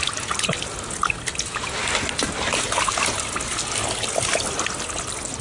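Hands working in shallow muddy water: trickling and dripping, with many small, irregular splashes and plops.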